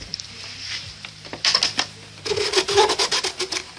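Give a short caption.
Hands handling the parts and cabinet of a vintage Grundig Satellit 6000 portable radio. There are a few soft knocks.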